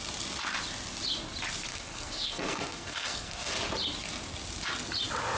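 Steaks and sausages sizzling and crackling over hot charcoal on a kettle grill, with a few sharp clicks and scrapes as metal tongs turn the meat.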